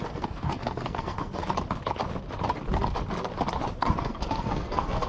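Hooves of many horses clip-clopping on a paved road as a line of riders walks past close by, a dense, irregular run of hoofbeats.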